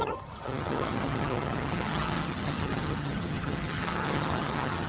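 Sea waves washing against the shore, with wind buffeting the microphone. A short warbling sound that wavers up and down in pitch comes right at the start.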